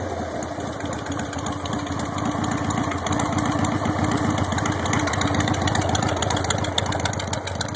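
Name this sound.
motorcycle engine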